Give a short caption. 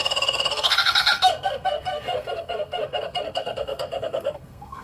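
Kookaburra giving its laughing territorial call.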